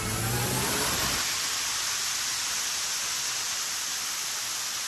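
Turbo-diesel drag pickup heard from inside its stripped cab, running hard: a strong engine note for the first second or so, then a loud, steady rushing noise.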